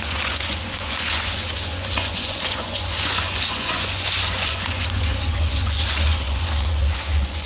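Scratchy rustling and brushing of the phone's microphone against denim and grass stems, many short scrapes over a steady low rumble.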